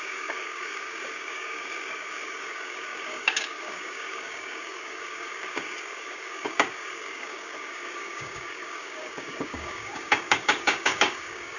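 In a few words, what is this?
hammer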